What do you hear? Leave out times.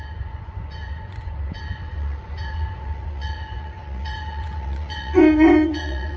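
Metra bilevel commuter coaches rolling past with a steady low rumble of wheels on rail.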